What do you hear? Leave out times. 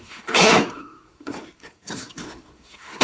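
Irregular scraping and rubbing noises with scattered light knocks.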